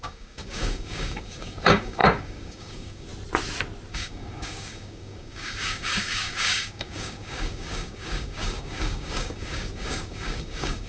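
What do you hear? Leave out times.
Pide dough being worked by hand on the work surface.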